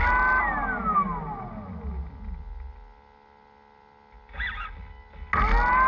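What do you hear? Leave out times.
Electric motor and propeller of a large RC float plane.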